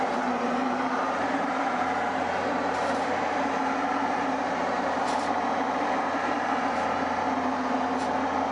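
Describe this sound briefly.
Cab noise of a Case 325 articulated haul truck driving on a dirt haul road: its diesel engine running steadily under load, the engine note rising and dipping slightly now and then.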